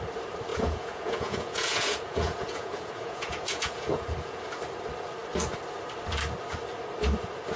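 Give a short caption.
Plastic building bricks being handled and pressed together: scattered sharp clicks.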